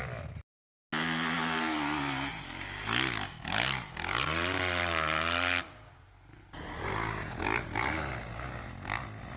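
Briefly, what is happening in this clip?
Four-stroke motocross bike engines, among them a Yamaha YZF, revving hard, their pitch repeatedly climbing and falling as the throttle is worked on sand-hill climbs.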